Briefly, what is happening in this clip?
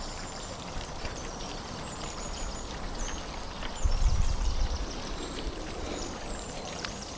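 Backyard water fountain trickling steadily, with faint bird chirps.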